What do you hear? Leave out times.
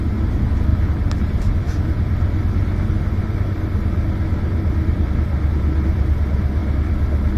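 Steady low rumble of an InterCity passenger coach running at speed, heard from inside the carriage: wheel and track noise carried through the body of the coach.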